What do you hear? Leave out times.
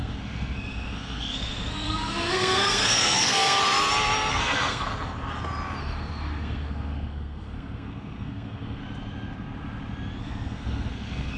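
Twin-motor Arrma Infraction RC car with TP Power 1700 kV brushless motors making high-speed passes.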